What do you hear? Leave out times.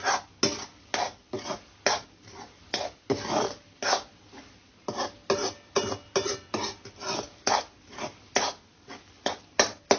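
A metal spoon scraping and stirring scrambled eggs in a steel kadai.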